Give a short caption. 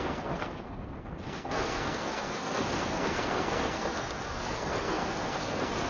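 Thunderstorm.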